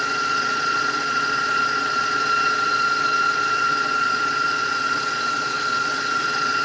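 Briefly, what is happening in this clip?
Electric mixer motor running steadily with a high whine as its beaters whip cream toward butter.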